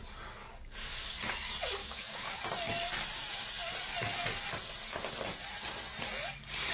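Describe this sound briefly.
Air blown by mouth into the valve of a small plastic inflatable middle finger, the breath hissing through the valve.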